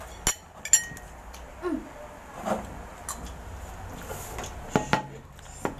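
Scattered clinks of cutlery and dishes on a table during a meal, a handful of sharp clicks with the loudest about half a second in, and a brief low murmur of a voice about one and a half seconds in.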